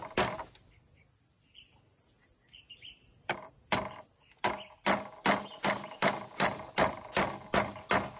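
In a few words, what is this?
hand tool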